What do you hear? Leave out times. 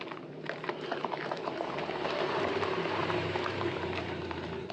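Soaked white Purbasari bar soap squelching and crackling as hands knead and squeeze it into thick lather in a basin of soapy water, with many small wet pops and squishes.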